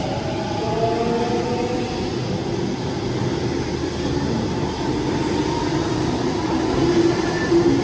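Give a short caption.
A Sydney Trains Waratah double-deck electric train pulls out and accelerates. Its traction motors give a whine that climbs in pitch in several layers, over growing wheel and rail rumble.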